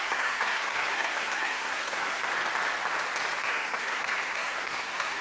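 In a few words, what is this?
applause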